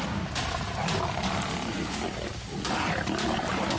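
Lions growling loudly as Cape buffalo charge them, with several sharp thuds from the scuffle.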